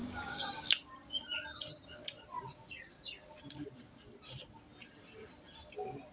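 Wet squelching and clicking of bare fingers kneading rice into fish curry on a plate, then mouth sounds of a handful being eaten, with lip smacks near the end.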